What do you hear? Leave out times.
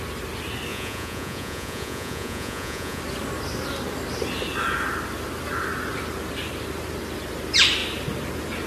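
Waterfall's rushing water making a steady roar.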